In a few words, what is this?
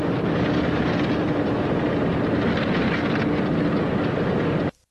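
truck cab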